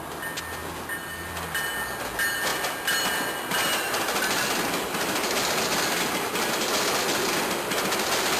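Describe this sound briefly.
GO Transit bilevel commuter train rolling past on the tracks below, its wheels rumbling on the rails.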